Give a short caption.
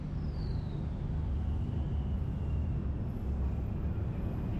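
Busy city road traffic: car and taxi engines running and idling in a steady low rumble.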